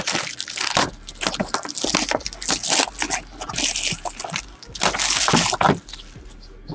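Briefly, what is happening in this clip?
Plastic wrap being torn off a trading-card hobby box, with crackling and rustling of wrap and cardboard.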